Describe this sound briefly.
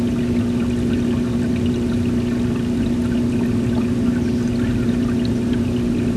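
Aquarium filter pump and water flow heard underwater: a steady low hum over a constant rushing wash of moving water.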